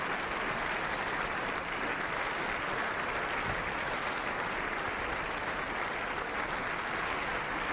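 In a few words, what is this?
applause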